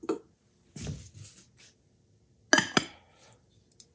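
A glass bell dome being handled and set onto its display base: a few light knocks and clicks, the loudest a sharp glassy clink about three-quarters of the way through.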